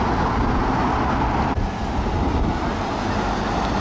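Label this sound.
siren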